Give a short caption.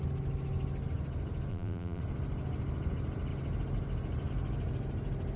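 Small helicopter's engine and rotor running at flight power, heard from inside the cabin as it lifts off and climbs: a loud, steady low drone with a hiss over it, changing little.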